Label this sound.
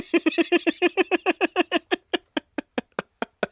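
laughter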